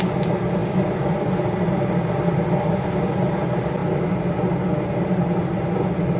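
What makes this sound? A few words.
kitchen appliance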